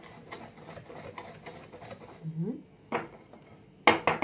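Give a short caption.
Hand wire whisk beating ghee and sugar in a glass bowl.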